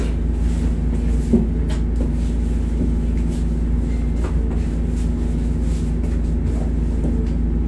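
Steady hum of a wall-mounted air conditioner, with faint scattered clicks and rustles of movement and a short knock a little under one and a half seconds in.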